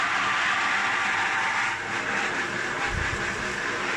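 Handheld shower head spraying water onto a wooden-framed silk screen, a steady hiss of water hitting the mesh and splashing, rinsing off water-based ink. A soft low bump comes about three seconds in.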